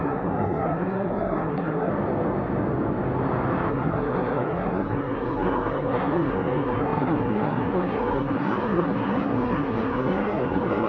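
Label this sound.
engine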